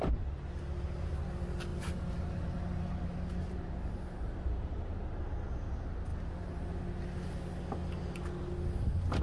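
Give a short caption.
Doors of a Toyota RAV4 being handled.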